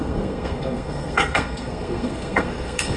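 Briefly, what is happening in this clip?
Utensils clinking against plates and bowls while eating: about six short, sharp clicks and taps.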